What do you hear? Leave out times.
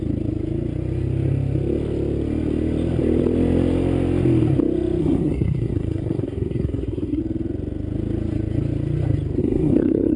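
Honda dirt bike engine running under changing throttle on a rough trail.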